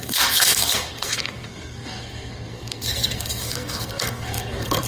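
Lip balm blister pack being torn open by hand, the cardboard backing ripping and the clear plastic shell crackling. A loud tearing burst comes about half a second in, followed by softer crinkling and a sharp click about four seconds in.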